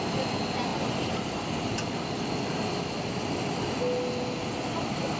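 Steady cabin noise inside an Airbus A319 airliner seated over the wing during descent: the jet engines and the rush of air along the fuselage make an even, loud roar.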